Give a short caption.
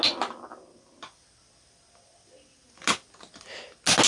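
B-Daman toy marble shooter being fired.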